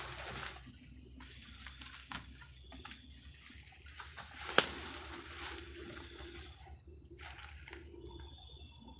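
Rustling and crackling of dry bamboo leaves and litter as someone moves at the base of a bamboo clump, with one sharp snap about halfway through. A faint steady insect chirr comes in near the end.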